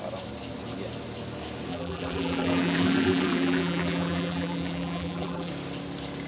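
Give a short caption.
A motor vehicle passing by.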